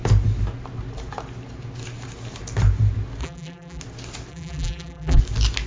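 Trading cards and silver foil pack wrappers handled on a tabletop: light crinkling, sliding and clicking, with three soft thumps on the table, near the start, in the middle and near the end.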